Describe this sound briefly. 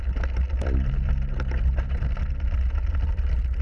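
Wind buffeting a handlebar-mounted camera's microphone while a cyclocross bike rides over bumpy grass and dirt, with a steady low rumble and frequent knocks and rattles from the frame and handlebars.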